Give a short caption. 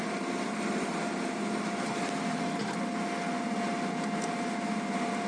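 Steady machine drone with a constant whine.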